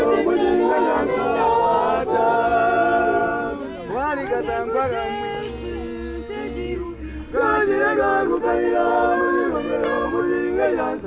Sinazongwe, Zambia - Voices singing in the dark...
walking home in the evening from Zongwe FM studio at Sinazongwe Primary, i hear singing by many voices in the dim light... i come closer and linger for a moment among the groups of young people... there had been a choir rehearsal at the Adventist church... now choir folk is still lingering in small groups continuing with their singing...
Southern Province, Zambia, 28 July 2018